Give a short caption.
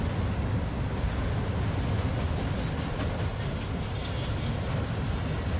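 Freight cars of a long Canadian Pacific manifest train rolling past, a loud steady noise of steel wheels on rail.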